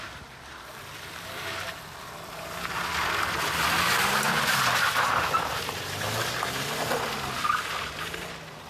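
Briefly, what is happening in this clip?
Rear-wheel-drive rally car driven hard on a loose gravel stage, its engine revving up and dropping again and again through the corners, with tyres skidding and gravel scattering.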